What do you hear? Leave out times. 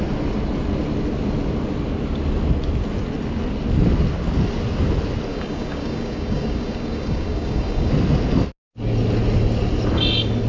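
Steady rush of wind and road noise on a chest-mounted action camera while riding a bicycle, with car traffic running alongside.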